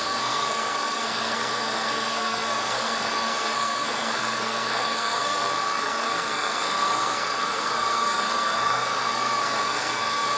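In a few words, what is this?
electric drill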